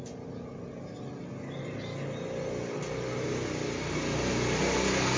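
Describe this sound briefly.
A road vehicle passing by.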